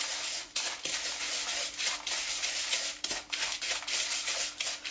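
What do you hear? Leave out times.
A utensil stirring crushed digestive biscuits and butter together in a bowl: quick scraping strokes around the bowl, in two long runs with a pause between.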